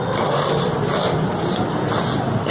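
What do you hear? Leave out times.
Wooden spatula stirring and scraping dry chilli powder, salt and spice mix around a steel kadhai, with a few light knocks of the spatula against the pan.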